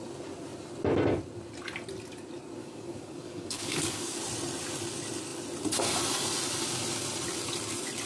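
Cubed raw potatoes tipped into a saucepan of hot water, landing with a splash about a second in. A steady watery hiss follows, growing louder about six seconds in.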